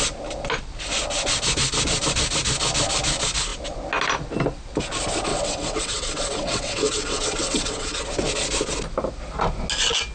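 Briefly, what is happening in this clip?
A small metal plate rubbed back and forth on a sheet of sandpaper to smooth its edges.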